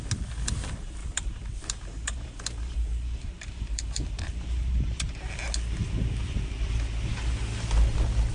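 Leitner detachable six-pack chairlift running: a steady low hum with a run of sharp, unevenly spaced clicks through the first half, then a louder rumble with a rushing noise over the last few seconds.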